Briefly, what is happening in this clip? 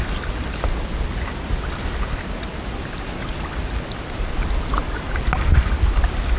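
Kayak paddle strokes through shallow reeds: the blade dipping and splashing, water trickling off it, and reed stems brushing the boat. A few sharp knocks come through.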